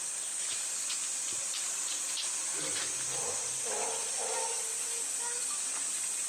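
Steady, high-pitched hiss of a summer cicada chorus, with a few faint water clicks and drips as a polar bear swims along the pool's edge.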